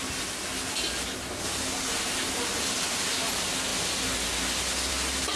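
Choi sum sizzling as it is stir-fried in a hot wok, a steady hiss, with a metal spatula scraping and tapping against the wok a few times, most sharply near the end.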